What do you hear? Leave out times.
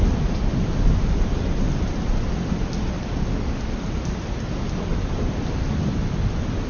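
Steady rain with thunder.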